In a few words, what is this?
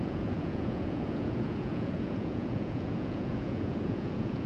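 rushing water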